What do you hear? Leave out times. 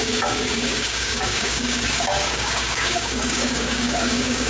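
Broccoli, onion and carrot sizzling in a hot nonstick wok as a spatula stirs and scrapes them, with scattered light clicks of the spatula against the pan.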